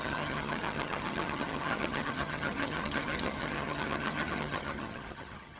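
MB-R900 drum cutter on a Hitachi excavator arm grinding a tree stump: a dense, rapid cracking of wood being chewed by the rotating drum over the steady hum of the excavator's engine and hydraulics. The sound fades out near the end.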